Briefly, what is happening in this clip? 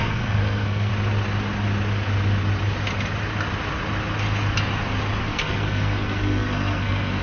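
Meatball skewers deep-frying in a steel pot of hot oil, a faint sizzle, with metal tongs clicking as the skewers are lifted out.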